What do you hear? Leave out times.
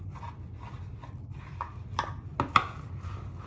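A utensil tapping and scraping against a plastic mixing bowl as a bleaching mixture is stirred, in irregular clicks.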